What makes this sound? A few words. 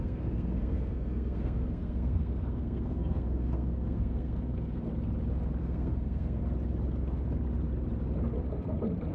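boat engine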